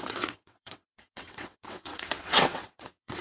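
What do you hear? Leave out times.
A yellow plastic padded mailer being handled and torn open.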